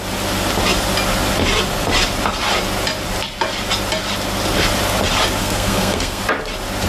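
Chopped onion sizzling in a frying pan while a slotted spatula stirs it, scraping and tapping against the pan again and again.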